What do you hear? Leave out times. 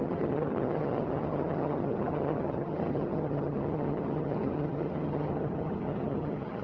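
KTM enduro motorcycle ridden at speed over dirt and gravel, its engine running under heavy wind rush on the microphone.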